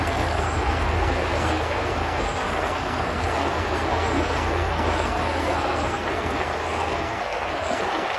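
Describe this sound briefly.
River water rushing steadily over rocks in shallow riffles.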